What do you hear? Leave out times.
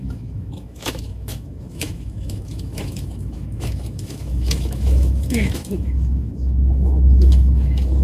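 Irregular sharp snaps and clicks of twigs and branches being cut with loppers and broken among dry brush.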